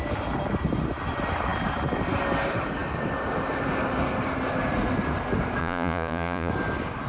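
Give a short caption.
SAS Airbus A320-251N jet on landing approach, its CFM LEAP-1A turbofan engines producing a loud rumble.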